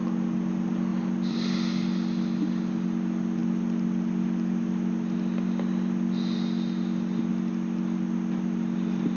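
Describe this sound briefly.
A steady low electrical hum, several even tones held without change, over a faint hiss.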